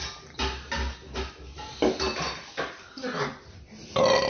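Scattered clinks and knocks of dishes and cutlery, with a short voice sound near the end.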